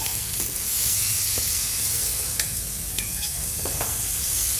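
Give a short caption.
Mixed vegetables sautéing in melted butter in a frying pan.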